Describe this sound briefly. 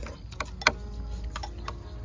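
Metal spoons and forks clinking and scraping against ceramic plates and bowls: irregular sharp clinks, some with a brief ring, over a steady low rumble.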